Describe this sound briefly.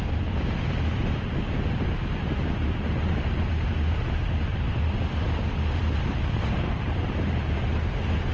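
Wind and road noise from a car driving along a paved road: a loud, steady low rumble with an even hiss over it.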